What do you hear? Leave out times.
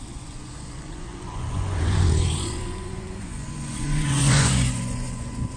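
Road traffic passing close by.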